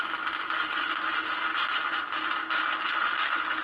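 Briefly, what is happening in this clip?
Electric arc welding.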